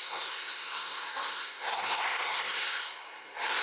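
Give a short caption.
A radio-controlled off-road car's motor revving, its whine rising and falling in pitch several times as the car speeds up and slows.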